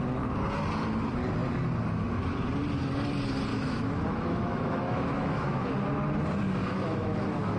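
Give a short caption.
Engines of a pack of pre-1975 classic saloon stock cars racing around a shale oval, several overlapping engine notes rising and falling as the cars lift off and accelerate through the bends.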